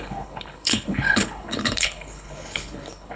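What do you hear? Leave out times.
A person chewing pan-fried chicken thigh with crisp, fried skin: irregular wet mouth clicks and smacks, with about half a dozen sharper ones.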